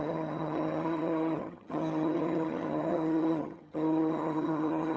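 Stick blender running in a pot of raw soap batter, a steady motor whine that cuts out briefly twice, about two seconds apart, as it is pulsed. The batter is being blended toward trace.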